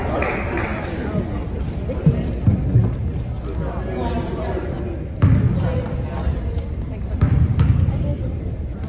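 Basketball bouncing on a hardwood gym floor, a handful of separate bounces, under steady spectator chatter in the gym.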